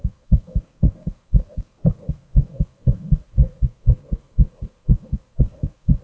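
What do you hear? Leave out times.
A man's heartbeat recorded close up, beating steadily and evenly with deep, low thumps.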